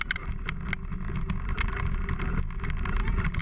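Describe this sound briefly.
Steady wind and rolling rumble on a handlebar-mounted action camera as a dog-pulled rig runs over a bumpy dirt trail, with frequent rattles and knocks from the frame and camera mount.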